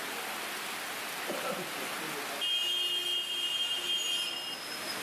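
Steady hiss of rain falling on standing water. A little under halfway through it changes to wet-street sound in the rain, with a steady high tone held for about two seconds.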